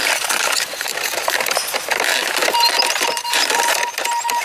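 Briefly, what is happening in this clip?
Wiring harnesses rustling and a plastic car head unit clicking and scraping as it is pushed into the dashboard opening, a busy run of small clicks and rubs.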